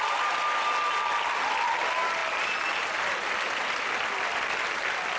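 Theatre audience applauding: dense, even clapping that eases off slightly over the few seconds.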